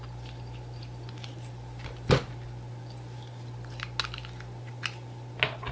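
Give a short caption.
Small glass essential-oil bottles handled over a plastic tray: scattered clicks and taps of caps and glass.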